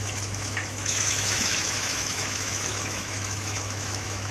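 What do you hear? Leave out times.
Masala-coated fish steaks sizzling as they shallow-fry in hot oil in a nonstick pan.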